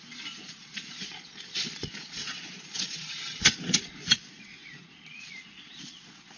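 Short entrenching shovel digging into dry, sandy soil: irregular scraping and crunching of the blade and loose earth, with three sharp chops of the blade into the ground a little past the middle, then quieter scraping as soil is scooped out by hand.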